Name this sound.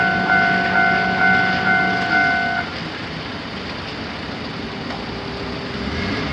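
crossing bell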